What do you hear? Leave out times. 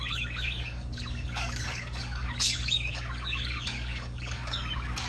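Pet budgerigars warbling and chattering without a break.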